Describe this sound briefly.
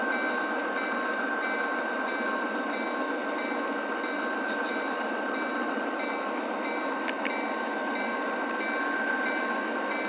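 Model railroad train running along the track, heard from a camera riding on the train: a steady rolling noise with a constant high whine and a few light clicks.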